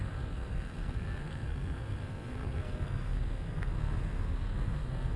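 Self-propelled river ferry СП-28 under way toward the bank, its engine giving a steady low rumble.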